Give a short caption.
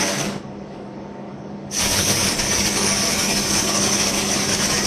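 A handheld 1000 W continuous laser cleaning gun firing on rusty steel plate, burning off the rust: a steady high hiss over a low machine hum.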